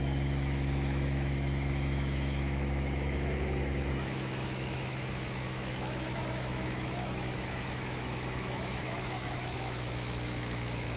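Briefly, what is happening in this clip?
Diesel tractor engines, an Eicher 548 among them, running hard and steady under load as two tractors pull against each other in a tug-of-war.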